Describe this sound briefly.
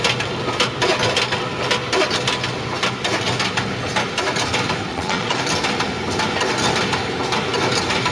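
Hinge joint field fence weaving machine running: a steady mechanical clatter of dense, irregular clicks and knocks over a constant machine noise.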